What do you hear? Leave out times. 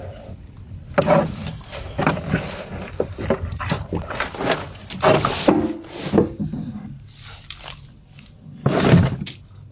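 Crab nets and green mesh bags being handled in a small boat: irregular rustling and scraping with a few knocks.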